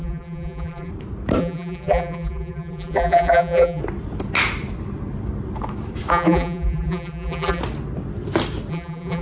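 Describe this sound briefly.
Sharp clicks and knocks of a MUJI frosted polypropylene pen case being handled and set down, about a dozen in all.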